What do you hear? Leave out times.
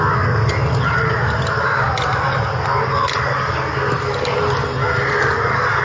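Crows cawing repeatedly on the soundtrack of an outdoor field recording, over a steady low hum, with a few sharp clicks.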